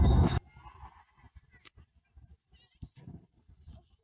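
A spectator's voice calling out over a noisy indoor field, cut off abruptly about half a second in. Then near silence with a few faint ticks.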